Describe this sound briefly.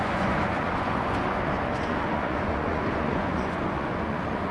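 Airbus A320neo jet engines running steadily as the airliner taxis and rolls along the runway, with a faint whine that slides slowly down in pitch as it passes.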